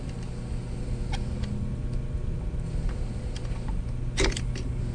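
Screwdriver tightening the set screws of the rotary hook on a Consew 226 industrial sewing machine: a few faint metal clicks and one sharper click near the end, over a steady low hum.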